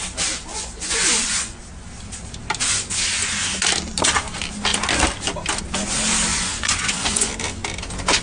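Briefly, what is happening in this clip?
Plastic clicks, knocks and scraping from a Brother DCP-T710W inkjet printer's housing as it is unscrewed and pulled apart by hand. A steady low hum runs underneath.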